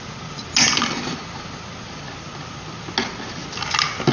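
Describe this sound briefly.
Small metal clinks, clicks and rattles of stainless steel hose clamps and a corrugated stainless steel flex pipe being handled and fitted onto a plastic bilge pump's outlet tubing, on a wooden workbench. The clicks come irregularly.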